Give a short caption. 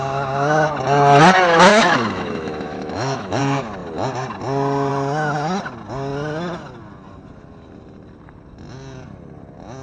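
Redcat Rampage MT V3 RC monster truck's two-stroke gas engine revving up and down as it is driven, its pitch climbing and falling over and over.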